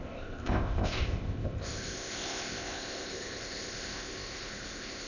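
Two knocks about a second apart, then water running steadily from a tap into a glass from about one and a half seconds in.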